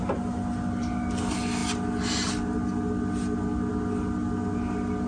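Steady electrical hum made of several fixed tones, with a couple of brief hisses in the middle.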